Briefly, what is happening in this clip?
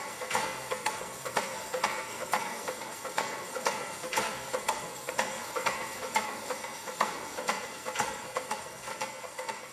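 Small steam barring engine turning the main mill engine over to set its pistons in position.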